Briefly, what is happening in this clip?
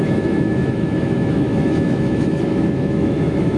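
Jet airliner engines heard from inside the cabin.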